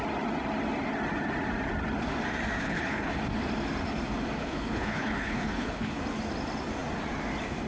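WAG-7 electric locomotive running light on the track: a steady running noise of the locomotive and its wheels on the rails, easing off slightly towards the end.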